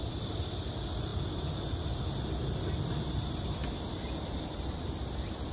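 A steady chorus of insects, a continuous high trill, over a low rumble, until it cuts off sharply with a click near the end.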